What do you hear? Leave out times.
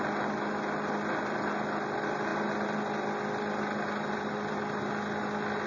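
CNC wood lathe turning a baseball bat blank: a steady motor hum with the dense rasp of the cutter shaving wood.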